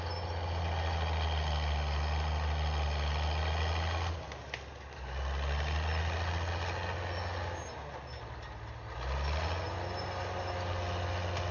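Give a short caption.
Caterpillar D5 crawler dozer's diesel engine working under load as it pushes brush and trees with its blade.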